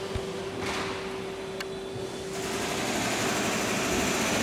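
Small pneumatic rivet gun, a 2X 'buzz gun', triggered in free air, its loose piston hammering rapidly. The loud, even racket starts about two and a half seconds in, after a steady hum and a single click.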